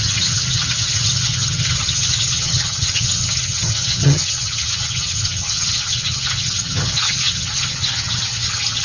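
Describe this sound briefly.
Pork belly and ham slices sizzling in a double-sided grill pan: a steady frying hiss.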